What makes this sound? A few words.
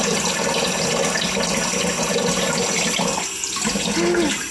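water tap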